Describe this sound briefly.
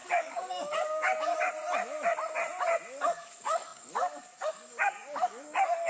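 Dogs barking again and again without a break, mixed with people's calling voices.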